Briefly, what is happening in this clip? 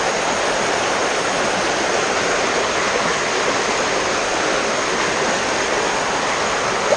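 Shallow stream rushing steadily over rocks in a riffle, a constant even wash of water noise.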